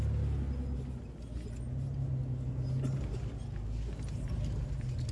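Jeep engine running at low speed as it crawls over rock, easing off about a second in and picking up again, with a few light clicks and rattles.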